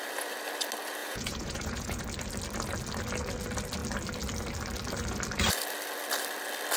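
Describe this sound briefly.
Tomato sauce with eggs simmering and bubbling softly in a frying pan on a gas burner, a steady low sizzle.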